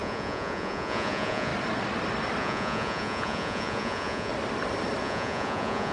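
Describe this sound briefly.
Jet aircraft turbine running steadily: a continuous rush of noise with a thin, high whine held over it.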